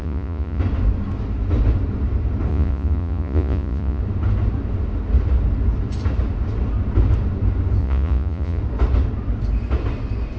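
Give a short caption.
Diesel railcar running along the line, heard from inside the cab: a steady engine drone and rumble, with the wheels clicking over rail joints throughout.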